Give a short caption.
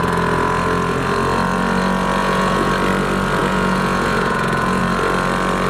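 British Seagull Model 100 single-cylinder two-stroke outboard running in a bin of water, its propeller churning the water. It runs steadily.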